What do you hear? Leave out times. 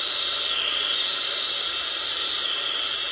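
Brazing torch flame hissing steadily as it heats a copper refrigerant-line joint, brazing over a refrigerant leak.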